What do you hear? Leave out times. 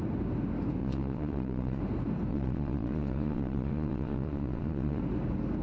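Jet airliner cabin noise in flight: the steady low rush of engines and airflow heard inside the cabin.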